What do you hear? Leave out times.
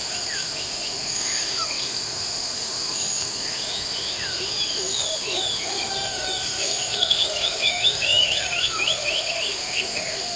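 Outdoor nature ambience: birds chirping and singing over a steady, high chirring of insects such as crickets.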